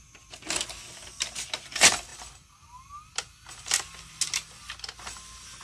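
JVC HM-DH40000U D-VHS deck's cassette loading mechanism clicking and clacking as a tape is reloaded. The loudest clack comes about two seconds in, and a brief rising motor whine follows about three seconds in.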